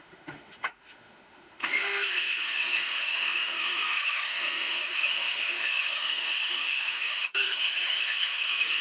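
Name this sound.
circular saw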